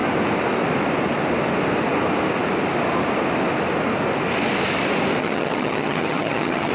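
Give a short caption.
Steady rushing roar of a burning office-workstation fire with a heptane spray burner running.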